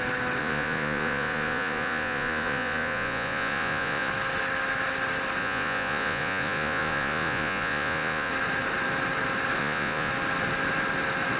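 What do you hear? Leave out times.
Electric motor and propeller of a Dynam Hawk Sky RC plane running at steady throttle in flight.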